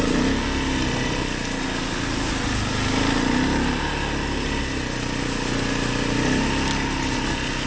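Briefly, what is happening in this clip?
Arctic Cat 700 ATV engine under way on a trail.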